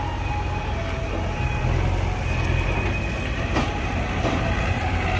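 Diesel tractor engine running, with a loaded steel tipping trolley rattling and clanking as it rolls over rough ground.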